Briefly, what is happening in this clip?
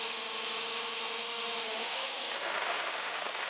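Quadcopter drone (DJI Mavic 2) propellers and motors heard from close underneath: a whining buzz of several tones that glide up and down as the motors change speed, over a steady rushing hiss.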